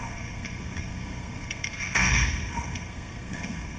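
A single bow shot about two seconds in: a sharp string snap on release that dies away over about half a second.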